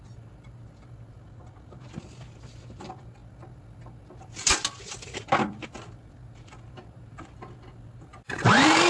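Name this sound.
angle grinder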